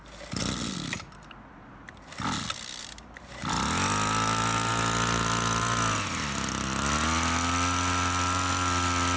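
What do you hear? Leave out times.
Kioritz SHPE701 backpack power sprayer's small two-stroke engine pull-started.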